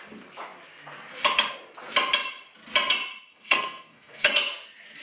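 Knife chopping raw pumpkin into cubes on a hard cutting board. After a quieter start come six sharp clacks, each with a brief ring, about one every three-quarters of a second.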